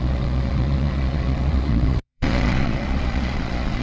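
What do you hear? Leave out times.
Diesel engine of a Grove truck crane running steadily, a low even hum.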